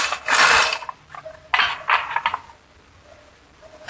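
Handling noises: brief rubs and scrapes, two at the start and two more about two seconds in, then a couple of light clicks near the end.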